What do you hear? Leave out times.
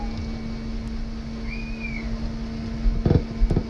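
Metal bundt pan handled and rubbed by a gloved hand while being greased.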